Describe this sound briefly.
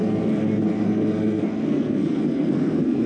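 Let L-410 Turbolet's turboprop engines running during a ground engine test, heard from inside the cockpit as a steady, muffled low drone with a regular throb.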